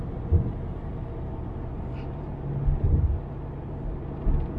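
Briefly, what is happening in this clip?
Steady road and engine noise heard inside a moving car's cabin, with scattered low thumps and a few sharp clicks.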